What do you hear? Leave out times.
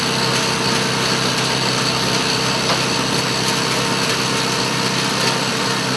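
Tow Vac tow-behind vacuum sweeper running, its engine and blower growing louder as it comes on.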